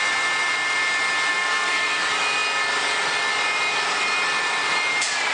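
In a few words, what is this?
lathe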